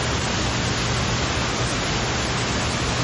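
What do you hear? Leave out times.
A steady, even hiss with a faint low hum underneath. It stays unchanged throughout, with no distinct events.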